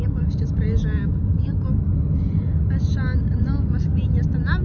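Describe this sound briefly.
Loud, steady low rumble of a car driving at highway speed, heard from inside the car, with indistinct voices faintly over it.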